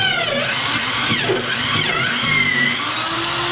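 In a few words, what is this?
drill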